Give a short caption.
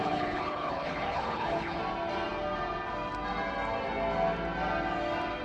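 Change ringing on the church bells of Manchester Cathedral's tower: a continuous, overlapping stream of bell strokes in changing order.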